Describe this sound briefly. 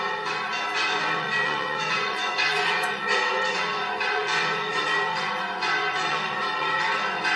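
Church tower bells ringing in a continuous peal, with many strikes overlapping and their tones ringing on together.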